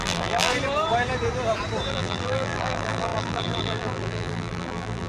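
Several people talking over a steady rumble of road traffic, with one sharp click about half a second in.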